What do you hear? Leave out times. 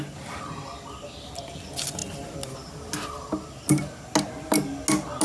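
A small blade-ended hammer striking a teak log, chipping into a rotten hole in the wood.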